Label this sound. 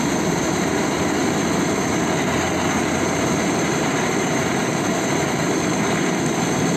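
gas torch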